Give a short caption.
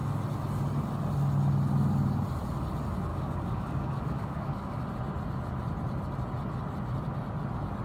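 Car engine running, heard from inside the cabin as the car rolls slowly forward.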